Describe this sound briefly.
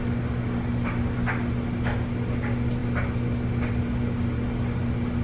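Steady low electrical hum with about half a dozen faint clicks and scrapes as a small ice cream scoop takes cookie dough from a bowl and releases it onto a metal baking sheet.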